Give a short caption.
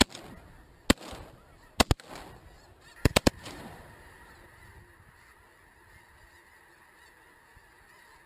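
Shotgun volley.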